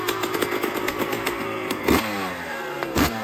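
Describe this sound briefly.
Freshly rebuilt Suzuki RM250 two-stroke single-cylinder dirt bike engine, with a Pro Circuit fatty expansion chamber and a repacked silencer, running and being revved.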